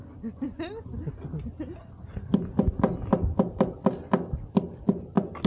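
A hand tool striking ice over and over, about four sharp strikes a second, starting about two and a half seconds in: ice being chipped off a deck fitting frozen shut.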